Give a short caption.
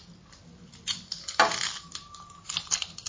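Plastic parts of a Springer Siege Transformers figure clicking and knocking as it is handled and its pieces pushed and clipped together: scattered short clicks.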